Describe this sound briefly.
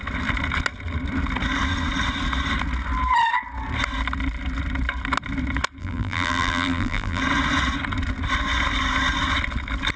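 Mountain bike riding a dirt singletrack: steady rumble of wind and tyre noise on the bike-mounted camera's microphone, with frequent rattling clicks and knocks as the bike goes over bumps.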